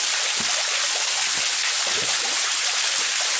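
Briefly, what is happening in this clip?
Small waterfall splashing steadily down a rock face into a stream, an even rush of falling water with scattered individual splashes and drips.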